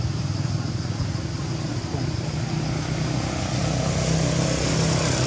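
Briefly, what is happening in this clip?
Motor vehicle noise.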